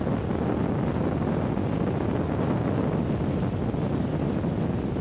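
Steady engine and rotor noise of a helicopter, heard from on board with wind on the microphone, with a faint high whine throughout.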